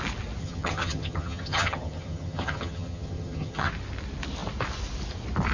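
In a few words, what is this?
footsteps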